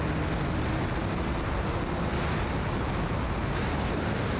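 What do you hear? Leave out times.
Heavy wind buffeting on the microphone of a motorcycle riding at road speed, with the bike's engine faintly beneath it, its note rising slowly several times as it pulls.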